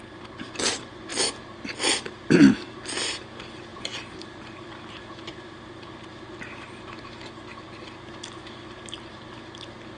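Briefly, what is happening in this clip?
A man eating pasta.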